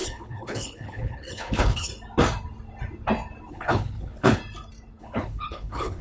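Railway coach wheel running on the rail at speed, heard from right beside the wheel and brake gear: a low rumble broken by short, sharp metallic squeaks and clicks, about two a second at uneven spacing.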